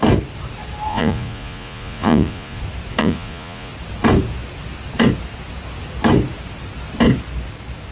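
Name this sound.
pendulum clock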